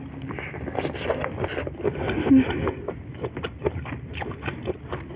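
Close-miked biting and chewing of a whole shrimp cooked in chili sambal, with many small crackling crunches and wet mouth clicks.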